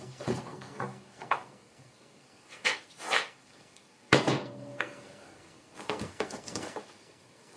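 Clunks, knocks and scrapes of a small snowblower engine being lifted off its frame and carried away, with a sharp bang about four seconds in as the loudest of them.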